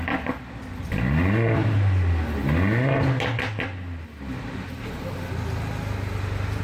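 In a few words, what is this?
car exhaust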